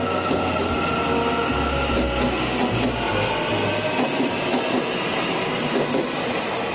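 Taiwan Railway EMU800 electric multiple unit pulling out of the station. A steady electric-motor whine runs over the rumble of the cars, with scattered clicks from the wheels on the track.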